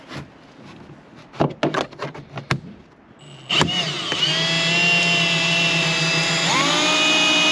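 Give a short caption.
Cordless drill driving a windshield cut-out wire winder, pulling the cutting cord through the urethane.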